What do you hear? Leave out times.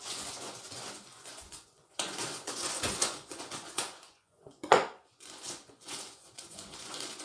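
Plastic bag of rice rustling and being handled.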